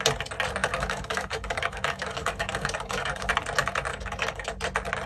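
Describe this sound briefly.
Typing on a JUKI Celavi FK212-JS keyboard with Topre Hipro switches on 25 g domes, set on two stacked desk mats: a steady run of keystrokes with a few brief pauses.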